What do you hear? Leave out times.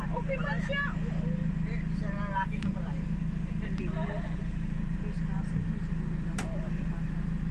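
Steady low engine and road rumble heard from inside a moving passenger vehicle, with faint, indistinct voices over it.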